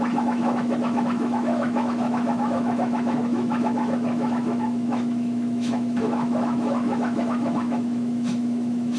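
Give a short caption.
Silky terrier scratching and shifting in a blanket-covered dog bed: a dense, scratchy rustle of fabric with a few sharper clicks, over a steady low hum.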